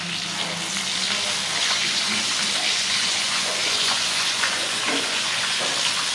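Quail frying in hot oil: a steady sizzle with scattered small crackles and pops, one sharper pop near the end.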